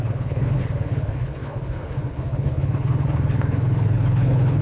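An engine running steadily with a low, rapidly pulsing hum that dips briefly and then grows louder from about three seconds in.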